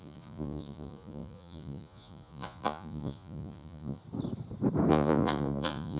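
Gusty wind rumbling on the microphone, swelling to a strong gust near the end, with sharp knocks from work on the PVC roof trim: a pair about two and a half seconds in and a quick run of four or five near the end.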